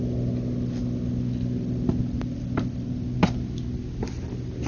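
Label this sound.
clicks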